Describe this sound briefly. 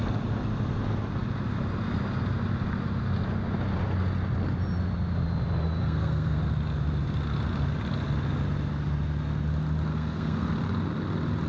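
Honda Valkyrie F6C motorcycle's flat-six engine running steadily on the move, with small rises and falls in pitch, under a constant rush of wind and road noise.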